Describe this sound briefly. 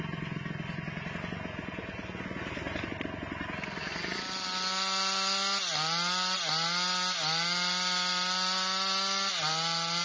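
Two-stroke chainsaw cutting into a tree stump.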